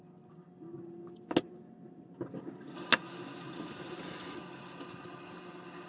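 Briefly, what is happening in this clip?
A few sharp clicks and knocks of handling a metal dish and a hot glue gun, four in all.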